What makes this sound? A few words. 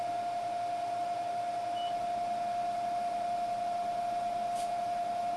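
milling machine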